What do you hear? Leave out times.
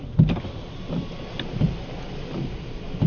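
Tropical-storm wind buffeting the microphone in repeated low thumps, over a steady hiss of heavy wind-driven rain.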